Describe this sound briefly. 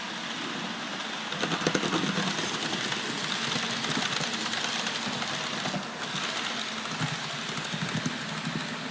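Model train hauled by a HAG electric locomotive running past close by.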